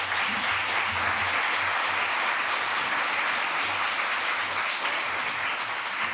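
Audience applauding, a steady mass of clapping that dies away near the end.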